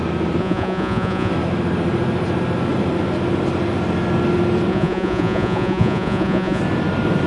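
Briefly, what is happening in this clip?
JR KiHa 120 diesel railcar under way, heard from inside the car.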